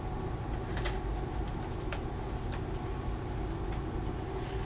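Disposable gloves being pulled on, giving a few short snaps and crinkles, over a steady machine hum.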